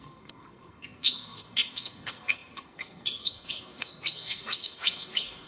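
Baby macaque screaming in a rapid run of short, high-pitched shrieks, starting about a second in: the distress cries of an infant being pushed away and refused milk by its mother.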